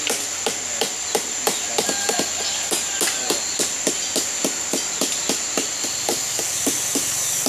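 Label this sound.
mallet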